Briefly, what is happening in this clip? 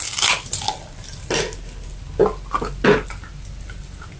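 Water beads squishing and clicking as a hand squeezes the cut-open rubber skin of a stress ball and the beads spill into a glass bowl: a scattered run of faint wet squishes and small clicks.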